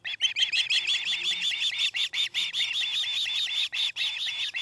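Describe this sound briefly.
Juvenile osprey calling.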